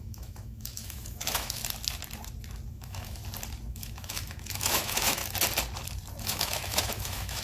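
Clear plastic sleeve crinkling and rustling as a graded comic slab is worked out of it. It starts about one and a half seconds in and gets louder about five seconds in.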